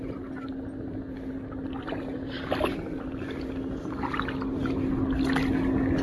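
Shallow sea water sloshing with light splashes and scattered small clicks, over a steady low hum; it grows a little louder about five seconds in.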